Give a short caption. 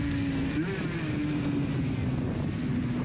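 Yamaha 500cc two-stroke Grand Prix racing motorcycle engine at high revs, ridden on track. Its pitch climbs under acceleration and drops back again and again.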